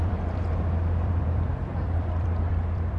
A tourists boat is passing by on the Seine river near the Notre-Dame cathedral.